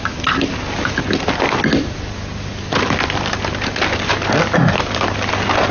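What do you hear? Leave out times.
Scattered light clinks and taps of cutlery on plates, with the rustle of a newspaper being handled.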